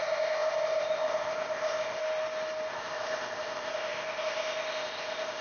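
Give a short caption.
Airbus A310's twin GE CF6-80C2 turbofan engines at taxi power: a steady whine over a rushing hiss.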